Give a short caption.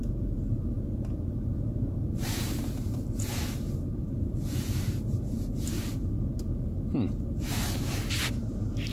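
Steady low rumble inside the cabin of an idling car.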